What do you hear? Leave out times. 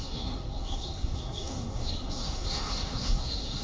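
Small birds chirping now and then over a steady low background rumble, with scattered clinks and knocks from a metal paint can and an aluminium stepladder being handled.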